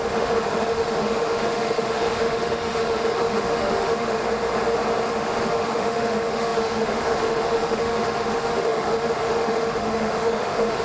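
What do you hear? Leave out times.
Steady drone of a sportfishing boat's engines, a constant hum that holds the same pitch throughout.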